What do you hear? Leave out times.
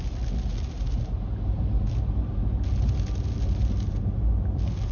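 Steady heavy rain on a car's windshield and roof, mixed with tyre and road noise from a wet freeway, heard inside the cabin.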